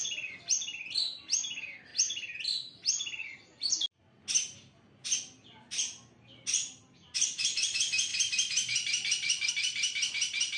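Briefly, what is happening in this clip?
Long-tailed shrike (cendet) singing.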